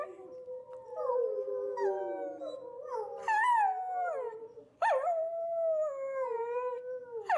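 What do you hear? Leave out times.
A schnauzer howls along with a chorus of wolves howling from a TV's speakers.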